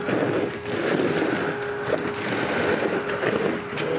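Milwaukee M18 FUEL 3-in-1 backpack vacuum (0885-20) running, its floor nozzle pushed across a rubber mat and sucking up stone dust and small debris: a steady rush of air with a faint motor whine.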